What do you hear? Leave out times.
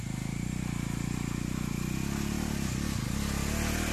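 Bajaj Dominar 400's single-cylinder engine revving hard as the motorcycle climbs a steep, muddy dirt slope.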